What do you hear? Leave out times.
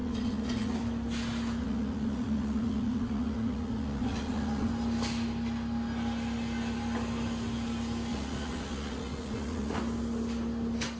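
Sawmill machinery running with a steady hum. Boards and slabs knock and clatter now and then on the chain transfer decks.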